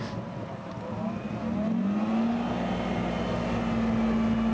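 Off-road G-Class 4x4's engine running, revving up about two seconds in and then held at steady higher revs as the vehicle pulls away over sand.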